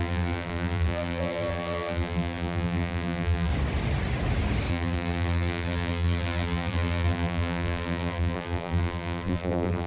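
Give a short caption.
Wind buffeting the camera microphone outdoors on a breezy beach, a continuous low rumbling noise that swells and eases.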